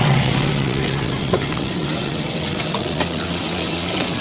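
Motorcycle engine passing close, then fading as it moves off down the road. A few light clicks.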